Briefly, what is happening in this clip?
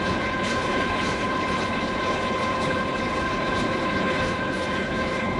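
Steady drone of the cruise ferry Silja Symphony's machinery as she starts to pull away from the quay: an even rumble under a constant hum of several high steady tones.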